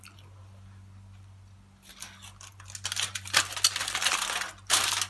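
Aluminium foil crinkling as it is handled and pressed over a dish, in quick rustling bursts for about three seconds, loudest near the end, over a steady low hum.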